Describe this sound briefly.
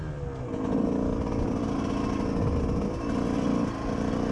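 Dirt bike engine under way, revving up and down over and over as the throttle is opened and rolled off, with frequent short dips in between.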